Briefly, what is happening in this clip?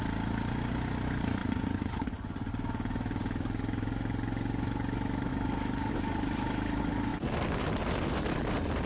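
A motor vehicle's engine running at a steady speed.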